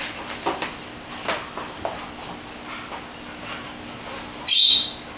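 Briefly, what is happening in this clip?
Scuffles and light clicks of a puppy tugging at a rag on a hard floor.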